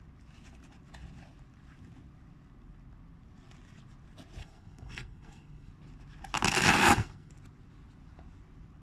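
Nylon Cordura hydration pouch handled and turned over, with faint fabric rustling, then a loud rip lasting under a second about six and a half seconds in as a fastening on the pouch is pulled open.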